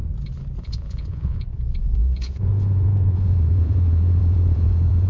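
Road and tyre noise heard from inside a moving car's cabin: a steady low rumble. About halfway through, a strong low drone sets in and stays steady.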